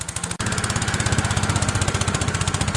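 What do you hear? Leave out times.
Small gasoline engine of a walk-behind snowblower running steadily.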